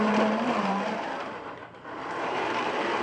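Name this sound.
toy truck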